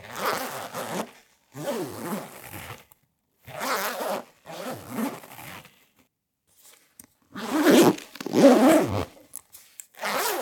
Sound effects > Objects / House appliances
A recording of a small rucksack zip being opened and closed. Fast and slow. Edited in RX11.